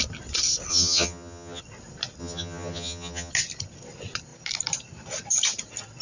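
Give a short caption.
Cooked crab being cracked open and eaten.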